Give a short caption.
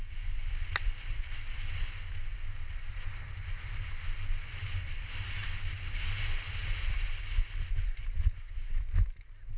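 Wind buffeting an action camera's microphone during a fast mountain-bike descent, with the tyres rolling over gravel, rocks and dry leaves in a hiss that swells and fades. Scattered knocks from the bike over bumps.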